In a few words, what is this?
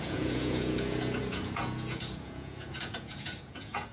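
hand tools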